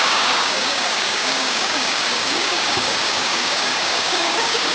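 Steady rushing noise of running water, with faint distant voices over it.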